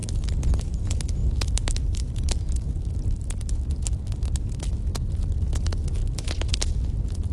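Wood campfire burning, crackling with frequent sharp snaps and pops over a steady low rumble, with one louder pop near the end.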